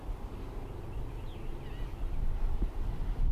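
A few faint bird calls over a low rumble that grows louder near the end.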